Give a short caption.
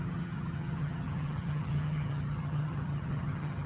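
Steady low rumble of outdoor background noise, even and unbroken, with no distinct events.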